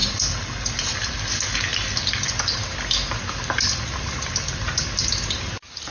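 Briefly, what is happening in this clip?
Marinated, flour-coated chicken pieces deep-frying in hot oil in a karahi: steady sizzling and bubbling, dotted with many small crackles.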